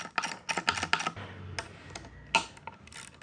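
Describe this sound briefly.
Socket ratchet wrench clicking in quick, uneven runs as an 8 mm socket is worked back and forth to snug a motorcycle mirror mount.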